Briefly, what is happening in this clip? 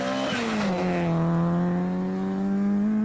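Rally car engine revving hard, its pitch climbing and dropping again and again through gear changes and lifts.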